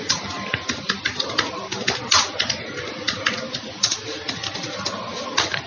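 Typing on a computer keyboard: faint, irregular key clicks, with one louder keystroke a little over two seconds in.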